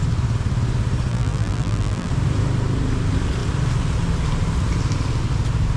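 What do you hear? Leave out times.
Motorbike riding through city traffic in the rain: a steady low rumble of engine and wind under the hiss of rain and wet road.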